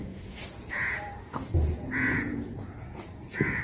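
A crow cawing: three short, harsh calls about a second and a half apart, with a soft knock between the first two.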